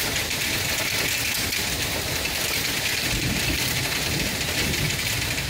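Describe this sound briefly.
Heavy rain pattering steadily on the trees' leaves and nearby surfaces, a dense mass of drops.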